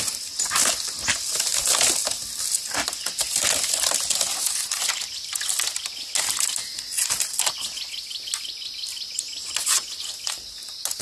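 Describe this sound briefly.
Irregular light knocks and clicks, scattered unevenly.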